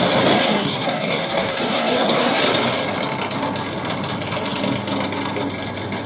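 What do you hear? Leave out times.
Hornby Dublo three-rail model train running: the small electric motor whirring and the wheels clattering over the loose-laid tinplate track.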